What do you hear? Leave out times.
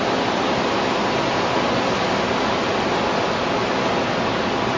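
Ocean surf washing over beach and rocks, with wind on the microphone.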